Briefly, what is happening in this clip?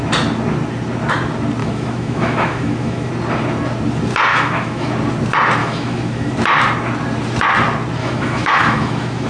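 Knife slicing a banana on a plastic cutting board, with a sharp knock each time the blade meets the board.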